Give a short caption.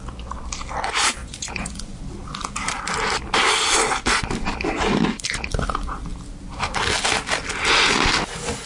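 Close-miked eating and dessert-handling sounds: chewing and biting into cream cake and cookies, with crackling clicks and a few longer stretches of rustling and scraping between bites.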